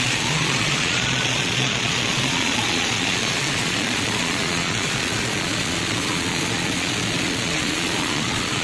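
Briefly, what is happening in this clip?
Steady rain falling on paving and garden foliage, an even hiss.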